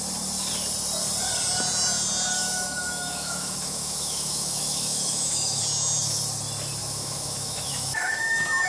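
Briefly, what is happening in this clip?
Insects shrilling steadily in a dense high chorus.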